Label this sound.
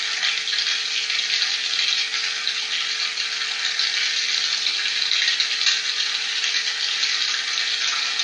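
hiss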